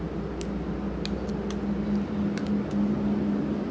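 A few small, sharp clicks as fingers and nails press a replacement display into a smartphone's frame, over a steady low hum.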